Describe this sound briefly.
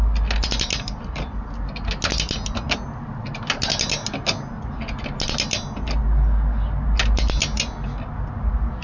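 Ratcheting torque wrench tightening a motorcycle's rear axle nut towards 70 Nm.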